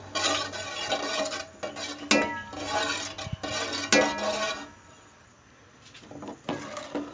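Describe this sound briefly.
Metal ladle stirring and scraping around a metal pot of bamboo-shoot curry, with clinks and some ringing where it knocks the pot.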